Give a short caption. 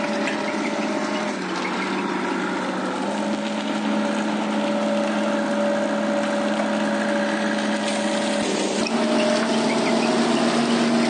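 The diesel engine of an Ajax Fiori Argo 2000 self-loading concrete mixer runs steadily.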